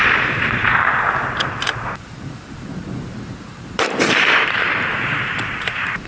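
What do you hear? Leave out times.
About eight single rifle shots from a Tikka T3 Tactical bolt-action rifle in .308 Winchester.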